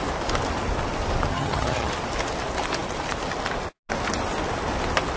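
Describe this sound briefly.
Steady rain falling on a surface: an even hiss with scattered louder drop hits.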